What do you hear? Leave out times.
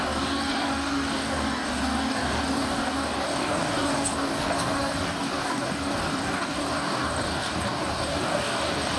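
JCB tracked excavator's diesel engine running steadily under load as it digs and swings, with a few short sharp knocks.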